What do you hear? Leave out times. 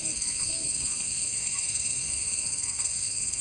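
Frogs croaking in about four short runs of several calls each, over a steady high chorus of crickets and other insects.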